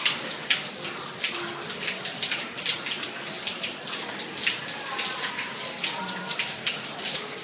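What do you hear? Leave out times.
Rainwater running out of a roof gutter's downspout outlet. It is heard as irregular drips and taps over a steady watery hiss.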